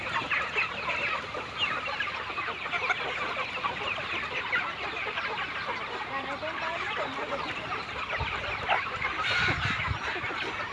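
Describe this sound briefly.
A large flock of chickens clucking continuously, many birds calling over one another.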